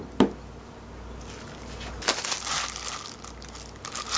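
A wooden spoon knocks twice against a glass bowl as chili-paste sauce is scraped off it. Then, from about one and a half seconds in, a disposable plastic glove crinkles and rustles as a hand mixes the cold naengmyeon noodles with the sauce.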